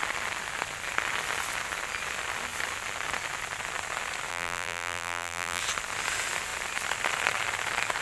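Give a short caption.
Steady rain falling on leaves and grass, an even hiss with single drops ticking now and then.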